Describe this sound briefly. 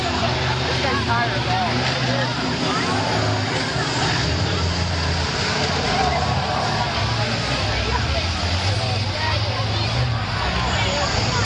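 Several school bus engines running hard in a demolition derby, under many crowd voices shouting and cheering.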